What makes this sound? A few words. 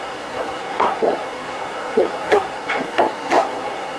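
memory card slot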